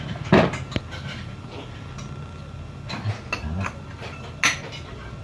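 Hard tools being handled against a wall: two sharp clacks about four seconds apart, with a few lighter taps and knocks between them.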